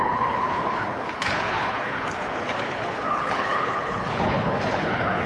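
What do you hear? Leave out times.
Ice hockey game sounds: voices calling and shouting across the rink, with sharp knocks and thuds from sticks, puck and players hitting the boards.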